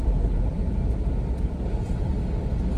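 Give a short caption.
Car engine and road rumble heard from inside the cabin while driving slowly into a parking spot.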